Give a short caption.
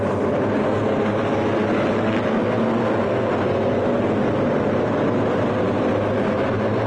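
A pack of Citroën C1 race cars running together, many small engines at once whose overlapping notes slowly climb in pitch as they accelerate past.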